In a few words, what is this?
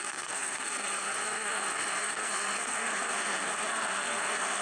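MIG welding arc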